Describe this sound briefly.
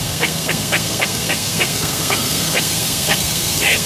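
Squirrel barking.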